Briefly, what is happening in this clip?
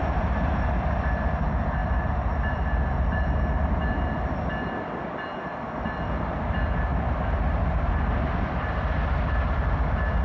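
Kansas City Southern diesel locomotives rumbling as they pull away, with a bell ringing steadily in the background.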